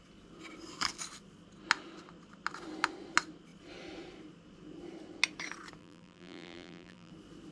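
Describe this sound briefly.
Coffee scoop dipping into a steel canister of ground coffee and grounds being spooned into a small metal filter basket: a scatter of sharp clicks and clinks with soft rustling between.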